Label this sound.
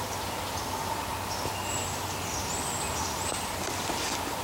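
woodland ambience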